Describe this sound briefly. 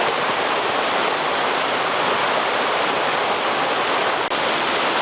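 Small waterfalls cascading over boulders into a rocky creek.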